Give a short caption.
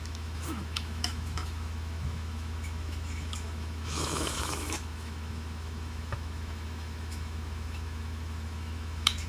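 Close-up eating sounds: light clicks of a spoon against a bowl and mouth noises.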